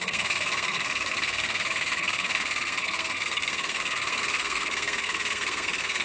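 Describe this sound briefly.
Foot-pedal hydraulic pump of a car frame-straightening bench running steadily as it raises the bench platform on its lift cylinder.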